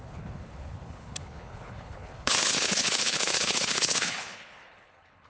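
Suppressed Smith & Wesson M&P15 rifle with an FRT-15 forced-reset trigger firing one rapid string of shots, nearly two and a half seconds in, lasting under two seconds. The shots come so fast they run together into a near-continuous burst like full auto, though each shot is a separate trigger pull reset by the trigger mechanism. The burst fades out quickly after the last shot.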